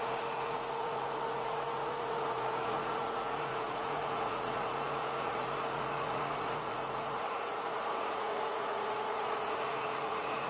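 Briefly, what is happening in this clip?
Jigsaw running steadily as it cuts through blue foam board.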